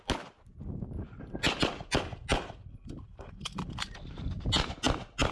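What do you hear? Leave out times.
Rapid pistol fire from a CZ Shadow 2 9mm, heard from the shooter's position: dozens of sharp shots, mostly in quick pairs and short strings with brief pauses between.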